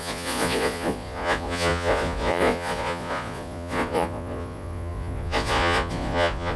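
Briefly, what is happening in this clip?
Split-bamboo strips rustling, scraping and clicking as a thin binding strip is threaded and pulled through the woven rim of a bamboo winnowing basket.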